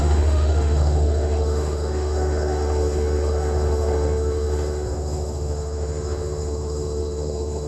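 Crickets chirping steadily in a continuous high-pitched chorus, over a low steady hum.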